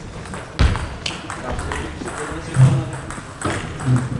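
A few sharp clicks of a celluloid table tennis ball bouncing and being tapped, ringing a little in a large hall, with a louder low thump about halfway through and faint voices underneath.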